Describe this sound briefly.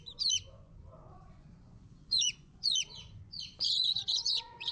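A group of baby chicks peeping fast and continuously, a dense chorus of short high chirps.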